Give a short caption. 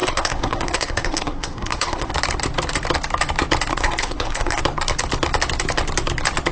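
Continuous typing on a Cooler Master NovaTouch keyboard in a Norbatouch case: Topre switches with unlubed sliders, lubed stabilizers and GMK Classic Retro keycaps, a dense run of keystrokes broken by a few short pauses.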